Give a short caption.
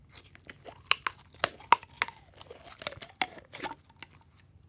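A thin plastic bottle of gold glitter slime being squeezed and worked open by hand.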